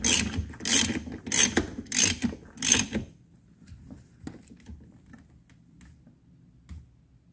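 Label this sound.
ratchet wrench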